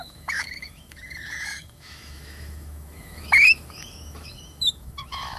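Rainbow lorikeets calling in a string of short, high-pitched chirps and squawks, one much louder call about two-thirds of the way through.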